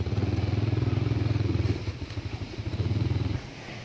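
Dog growling low in two long rumbles with a short break between them, stopping abruptly near the end: a warning growl at being teased.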